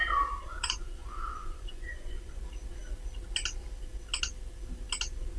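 Four faint computer mouse clicks, spaced irregularly, against near silence.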